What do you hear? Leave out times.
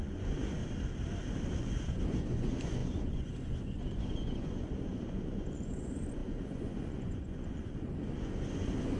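Airflow buffeting an action camera's microphone during a tandem paraglider flight.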